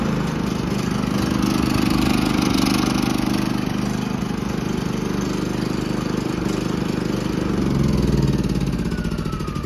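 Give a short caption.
Firman W3650iE inverter generator's gasoline engine starting at once and running on choke. Its speed rises and falls a few times.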